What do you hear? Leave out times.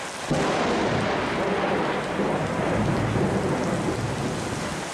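Thunder from close lightning strikes during a heavy thunderstorm.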